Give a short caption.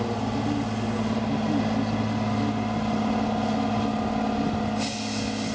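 Tatra 813 8x8 truck's diesel engine working hard under load as it climbs a steep dirt slope, a steady deep drone.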